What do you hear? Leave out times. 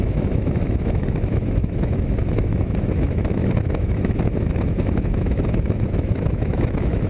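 Autogyro's engine and propeller running steadily through a landing approach, with wind rushing over the microphone in the open cockpit.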